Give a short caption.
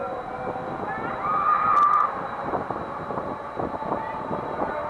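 Riders' voices shouting on a swinging flying-gondola ride over the ride's steady running rumble and rushing air.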